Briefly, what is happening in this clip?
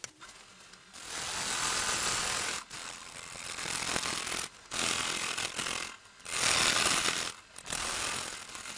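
A turning gouge cutting a spinning green-wood blank on a wood lathe during rough turning.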